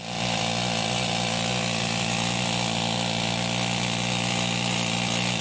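Handheld power tool running steadily at a constant speed against a rusty axle; it fades in at the start and out at the end.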